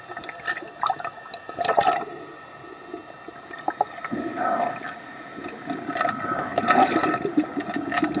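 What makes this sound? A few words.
water splashing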